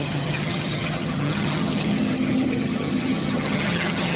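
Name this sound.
road traffic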